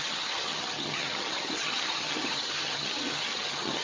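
Ground spice paste for beef rendang sizzling steadily in hot oil in a wok as it is stirred. This is the paste being sautéed until its water cooks off and the oil separates.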